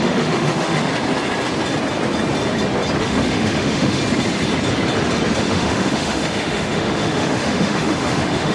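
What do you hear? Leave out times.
Diesel locomotive horn sounding the grade-crossing signal (long, long, short, long) over a ringing crossing bell.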